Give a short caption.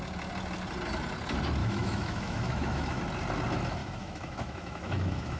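Heavy diesel engines of earthmoving machinery running.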